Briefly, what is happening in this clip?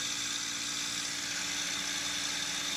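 P-51D Mustang's Packard Merlin V-12 engine and propeller droning steadily in cruise flight, heard from inside the cockpit with a constant rush of wind over the canopy.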